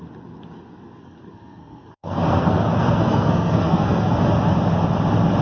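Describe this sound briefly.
A pickup truck heard from inside its cab: a fairly quiet low vehicle hum while parked.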